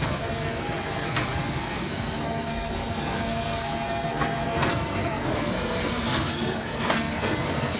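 ZK-660D puzzle box making machine running: a steady mechanical din with a few sharp clacks at uneven intervals and brief hisses of air.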